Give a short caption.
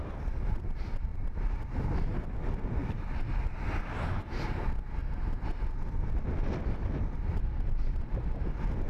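Steady wind rush on the microphone of a camera mounted on a road bike riding at speed on asphalt, swelling louder now and then, with the hum of the bike's tyres on the road.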